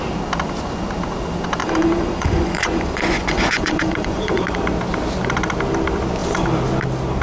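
Small dog growling low and grumbling, a frustrated growl at being refused a treat, deepening and steadier from about five and a half seconds in. Sharp clicks and rustles from about two and a half to four and a half seconds in as she shifts about.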